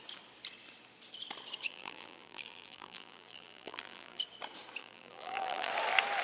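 Tennis rally: sharp hits of racket strings on the ball, a few at a time, at a quiet distance. About five and a half seconds in, crowd applause breaks out as the point ends.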